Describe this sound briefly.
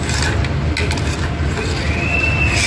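Plastic toy excavator and toy truck being handled: a few sharp plastic clicks and knocks.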